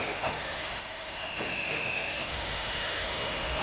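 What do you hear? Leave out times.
A machine running with a steady high-pitched whine that wavers slightly in pitch, with a few sharp knocks spread through it.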